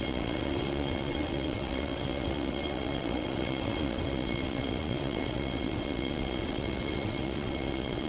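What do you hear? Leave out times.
Steady muffled rumble with a constant high whine from a United Boeing 777's jet engines as the airliner taxis directly beneath, heard through thick glass.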